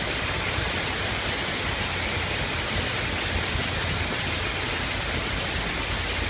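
Steady rain falling, a soft even hiss, with a few faint high chirps in the middle.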